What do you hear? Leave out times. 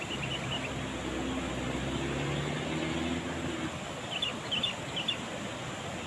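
Steady rushing of a fast, swollen river.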